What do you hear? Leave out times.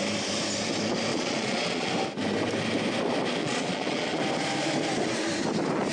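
A moving bus heard from inside, with a steady drone of engine and road noise.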